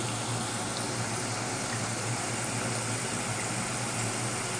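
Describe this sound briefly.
Sliced potatoes deep-frying in a pan of hot oil: a steady sizzle with a couple of small pops.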